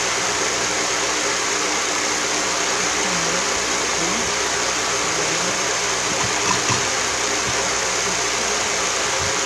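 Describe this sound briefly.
Steady hiss with a few sharp metal clicks.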